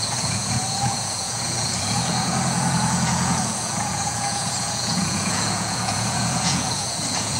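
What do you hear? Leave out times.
Steady, high-pitched forest insect chorus, several tones held together without a break.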